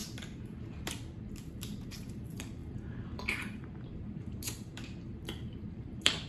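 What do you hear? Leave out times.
Snow crab leg shells being cracked and snapped apart by hand: a scattered series of sharp cracks, about seven.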